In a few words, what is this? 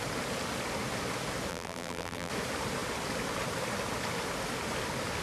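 stream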